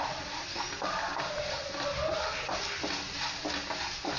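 Spatula stirring potato cubes in a frying pan: irregular scrapes and taps against the pan over a faint sizzle of frying.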